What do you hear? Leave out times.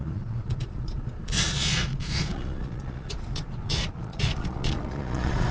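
Plastic cable tie and rubber timing belt being worked by hand on an acrylic printer carriage.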